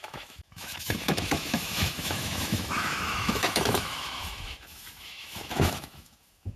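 Rustling and clattering of fishing gear being handled and loaded, with several sharp knocks; the loudest knock comes about five and a half seconds in.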